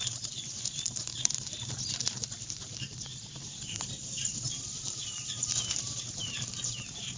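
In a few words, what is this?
insects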